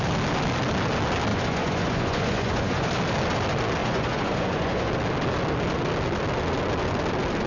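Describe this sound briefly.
Space Shuttle Discovery's solid rocket boosters and main engines during ascent.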